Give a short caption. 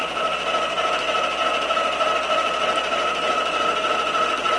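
Milling machine's spiral end mill cutting a hex flat into 4140 steel: a steady whine with a fast, even pulse.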